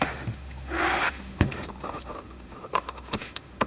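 Optical cable with a mini Toslink adapter handled and plugged into a Mac mini's rear port: scattered small clicks and knocks, with a brief rustling scrape about a second in, over a low steady hum.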